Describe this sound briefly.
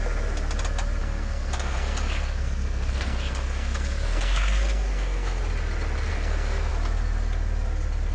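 Off-road 4x4's engine running at low speed as the vehicle crawls over slickrock, heard as a heavy, steady low rumble with a few sharp knocks.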